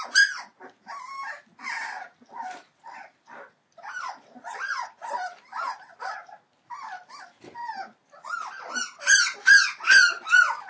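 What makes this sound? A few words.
puppies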